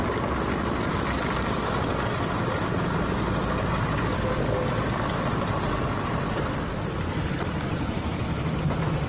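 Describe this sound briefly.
A small river ferry boat's engine running steadily with a low hum.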